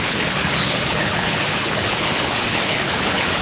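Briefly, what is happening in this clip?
Steady, even outdoor background hiss.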